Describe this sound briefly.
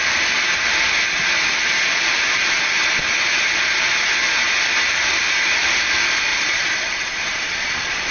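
Band sawmill running steadily with an even, high hiss-like whir, with a few faint knocks as a squared teak beam is shifted on the carriage.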